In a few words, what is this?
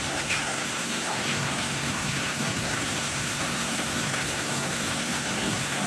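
running water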